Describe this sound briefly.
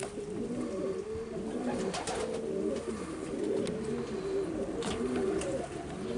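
Magpie pigeons cooing steadily, with many overlapping rising-and-falling coos, broken by a few sharp clicks.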